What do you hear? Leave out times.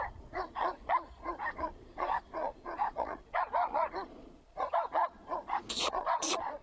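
Several large shepherd dogs barking over and over, their barks overlapping in quick runs.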